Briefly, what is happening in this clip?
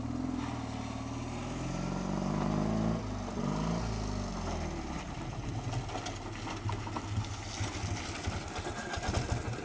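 Ural sidecar motorcycle's flat-twin engine pulling closer under power, its pitch rising.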